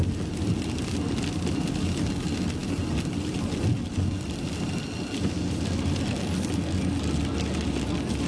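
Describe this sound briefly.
Rain pattering on a moving car, heard from inside, with many small drop ticks over a steady low road rumble.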